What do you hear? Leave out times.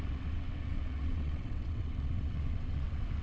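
Motorcycle engine running under way.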